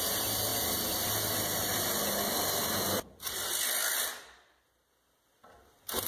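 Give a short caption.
Cordless drill boring holes down through the pickup's bed floor, guided by a hitch mounting plate.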